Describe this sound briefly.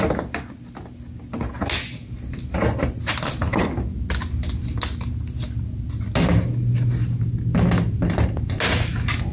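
Hard plastic wall panels of an Ultimate Arendelle Castle toy playset being pressed and snapped together: a series of irregular knocks and clicks.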